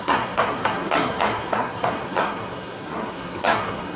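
Kitchen knife slicing an onion half on a chopping board: about eight quick, even strokes, roughly three a second, each knocking on the board, then a pause and one more cut near the end.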